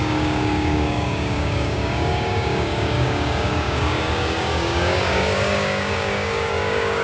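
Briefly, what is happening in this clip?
Diesel engine of an old square-body Chevrolet pickup running at high revs under load as it pulls a weighted sled.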